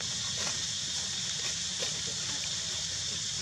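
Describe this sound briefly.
Steady outdoor background noise, a constant hiss with a low rumble under it, with a few faint soft ticks and clicks scattered through.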